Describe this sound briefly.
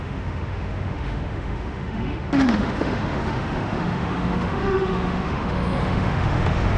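Road traffic on a busy city street: a steady rumble of cars and buses.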